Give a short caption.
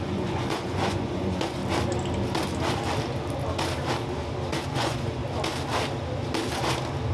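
Glutinous-rice donuts sizzling steadily in deep-fryer oil.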